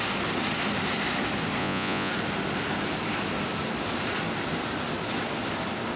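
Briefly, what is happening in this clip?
Freight train cars rolling past close by: a steady rumble and rattle of steel wheels on rail, with a faint high wheel squeal and light clicks over the rail joints.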